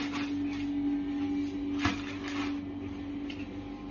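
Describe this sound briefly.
Clear plastic wrapping on a foam mattress crinkling and rustling in several short bursts as it is handled, over a steady low hum.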